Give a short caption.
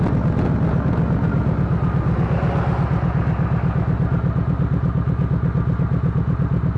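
Kawasaki Vulcan 1700 Vaquero's V-twin engine running as the motorcycle rolls off the road and slows, with wind rush on the microphone.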